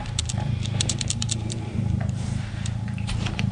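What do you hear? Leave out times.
Bengal mother cat purring low and steady while her newborn kittens nurse.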